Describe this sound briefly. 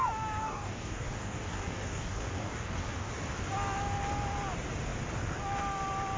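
Freefall wind rushing loudly over the camera microphone during a tandem skydive, with a few short wordless shouts from the jumpers.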